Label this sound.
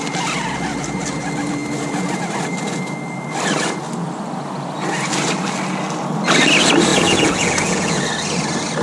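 RC truck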